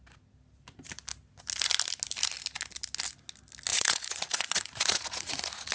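Foil wrapper of a Yu-Gi-Oh The Secret Forces booster pack being torn open and crinkled by hand: a dense crackling that starts about one and a half seconds in.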